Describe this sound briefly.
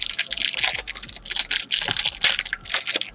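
A 2013 Panini Golden Age trading card pack's wrapper being torn open and crinkled by hand: a dense run of crackling rustles.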